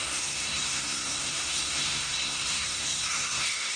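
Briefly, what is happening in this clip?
Electric power saw cutting through marine plywood: the motor's whine wavers in pitch as the blade loads up in the cut.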